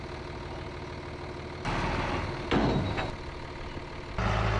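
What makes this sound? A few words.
diesel engine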